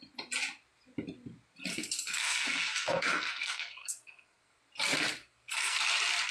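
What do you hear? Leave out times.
Countertop blender with a glass jar blending a shake: two short pulses that spin up and down.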